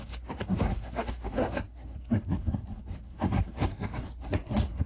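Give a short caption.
A plastic interior kick panel being handled and fitted back into place.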